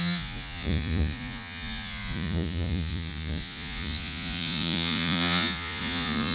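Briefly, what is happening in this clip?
Husqvarna 250 motocross bike ridden hard.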